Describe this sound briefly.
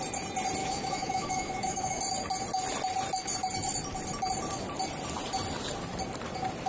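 Livestock bells on a walking flock of sheep and goats, clanking continuously and unevenly as the animals move.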